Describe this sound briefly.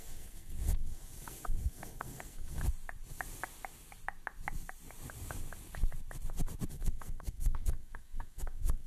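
Close-up crackling, clicking and soft thumps of something rubbing and knocking against a sensitive microphone.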